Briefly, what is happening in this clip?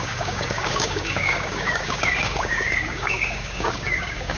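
A bird calling outdoors.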